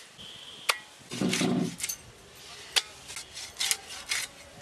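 Pangasius fish being cut on a boti, the curved blade of a floor-mounted cutter: scattered sharp knocks and scrapes of flesh and bone against the metal blade. About one and a half seconds in there is a brief, louder low-pitched sound.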